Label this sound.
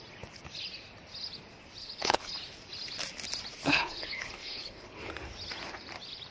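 handling noise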